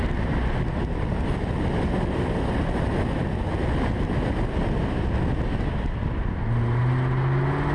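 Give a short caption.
Car engine accelerating hard in short pulls.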